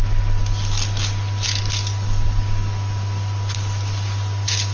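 Several short paper rustles, about six, as pages are handled and turned at a lectern, over a steady low electrical hum from the sound system.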